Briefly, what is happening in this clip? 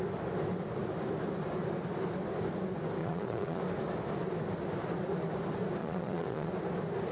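Steam locomotive B3 No.130 running under way, heard from its cab: a loud, steady rumble of the engine and its wheels on the rails, with no let-up.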